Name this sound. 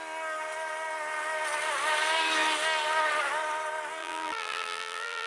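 lawn mower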